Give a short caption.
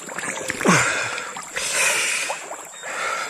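Water splashing and sloshing as someone wades through a shallow river. It comes in two passages.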